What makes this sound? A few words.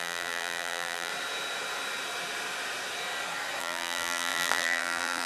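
blower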